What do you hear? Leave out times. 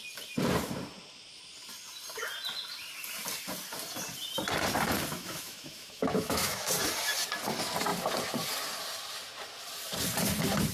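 Green bamboo poles sliding down a bare dirt slope and knocking as they land.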